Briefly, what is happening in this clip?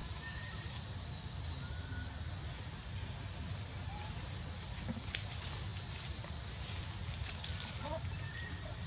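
Steady high-pitched insect chorus over a low rumble, with a few faint short chirps now and then.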